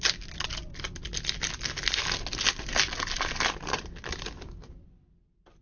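Foil Pokémon booster pack wrapper being torn open and crinkled by hand: a dense run of crackles and small rips that stops about five seconds in.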